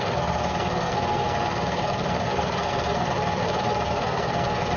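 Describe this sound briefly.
Home-movie film projector running with a steady mechanical whir and a fine, fast flutter.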